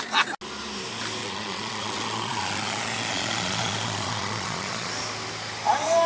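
Road traffic: a car passing on the street, a steady low hum that swells in the middle and eases off again. Near the end a loud, pitched blown-horn tone starts, sliding up briefly and then holding.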